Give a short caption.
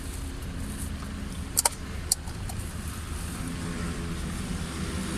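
Stationary car idling, heard from inside the cabin.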